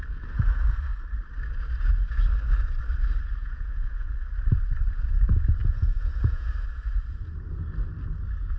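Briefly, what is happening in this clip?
Wind buffeting a skier's camera microphone as a steady low rumble, over the hiss of skis running on groomed snow, with a knock now and then.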